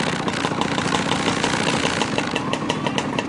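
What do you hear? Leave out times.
Two-stroke motor scooter engines running on the move.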